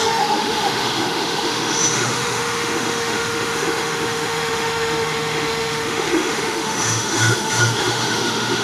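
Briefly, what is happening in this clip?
Massey Ferguson 260 tractor's three-cylinder diesel engine running steadily.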